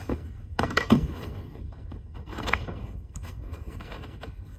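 Plastic water bottle being pushed into a bicycle bottle cage: a few light clicks and knocks, the loudest about a second in.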